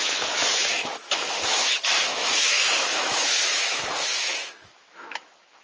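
Snow hissing and crunching steadily under someone moving across it, with uneven surges. It stops about four and a half seconds in, leaving only a few faint small sounds.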